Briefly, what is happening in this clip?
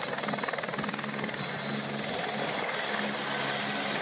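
Rescue helicopter running on the ground with its rotor turning.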